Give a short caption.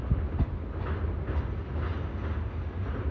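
Freight train of oil tank cars rolling steadily across a steel truss bridge: a continuous low rumble with many irregular clicks and clacks of wheels over rail joints.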